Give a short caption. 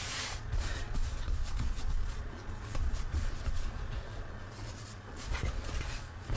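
Hands pressing and patting a ball of pizza dough flat on a flour-dusted granite countertop, with irregular soft thumps and rubbing.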